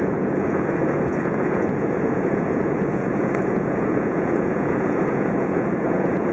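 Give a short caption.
Steady cabin rumble and hiss inside an Airbus A320 taxiing on the ground after landing, at an even level throughout.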